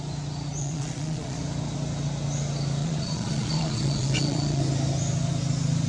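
A low, steady motor drone that grows slowly louder, with short high chirps every second or two.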